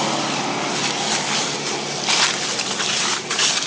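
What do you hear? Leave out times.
Dry leaf litter crackling and rustling under macaques moving about, with scattered short crackles.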